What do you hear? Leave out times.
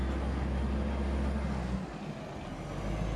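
Shuttle bus engine running as the bus drives past, a steady low drone.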